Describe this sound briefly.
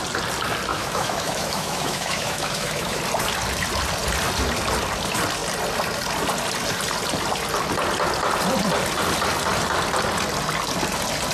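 Water trickling and splashing steadily from a dragon-head spout into a stone shrine purification basin.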